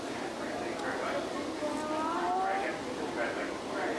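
Indistinct chatter of several overlapping voices, with no words standing out.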